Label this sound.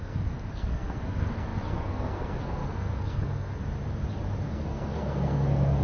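insect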